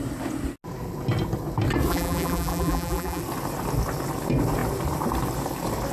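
Large aluminium pot of tarkhina soup boiling on a gas stove, a steady bubbling with a few short knocks, the loudest about four and a half seconds in.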